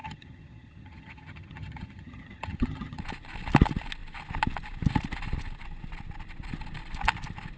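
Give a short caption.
Mountain bike rolling down a dirt fire road: a low rush of wind and tyre noise with the bike clattering and knocking over bumps.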